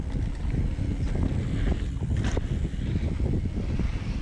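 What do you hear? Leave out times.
Mountain bike descending a dirt singletrack: wind buffeting the microphone and tyres rumbling over the packed dirt, with steady knocks and rattles from the bike over bumps.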